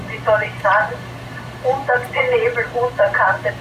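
A voice talking over an amateur FM radio's loudspeaker, thin and narrow like a telephone line, with a steady low hum underneath.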